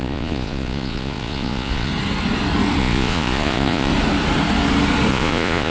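A motor vehicle passing on the street: its engine and tyre noise grows louder from about one and a half seconds in and is loudest near the end.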